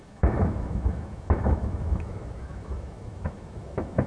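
Aerial firework shells bursting: a loud boom about half a second in, another about a second later, then several lighter bangs near the end, each trailing off in a low rumble.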